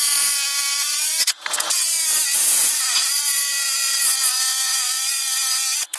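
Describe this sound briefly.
Reciprocating saw cutting through a steel stitch weld, a whine over harsh hiss that wavers in pitch as the blade loads up. It stops and restarts several times.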